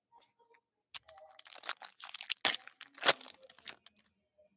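Foil trading-card pack torn open and its wrapper crinkled by hand, with two sharp crackles about half a second apart in the middle.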